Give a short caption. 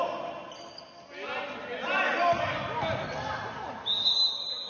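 Basketball game in play in a sports hall: the ball bouncing on the court amid players calling out, echoing in the hall.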